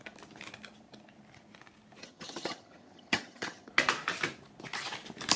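A folded paper CD booklet is pulled from a plastic jewel case and unfolded by hand: faint small clicks at first, then several bursts of paper rustling in the second half, the loudest near the end.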